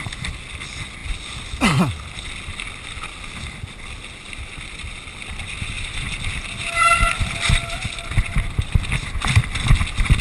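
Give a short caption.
Mountain bike rattling and clattering over loose rock on a downhill track, with wind on the microphone.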